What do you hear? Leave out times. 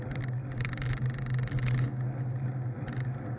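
Steady engine drone of a moving vehicle at constant speed, with road noise and frequent short sharp rattling clicks from the mounted camera.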